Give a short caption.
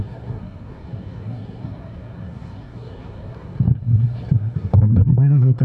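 Indistinct, murmured voices over a steady low rumble.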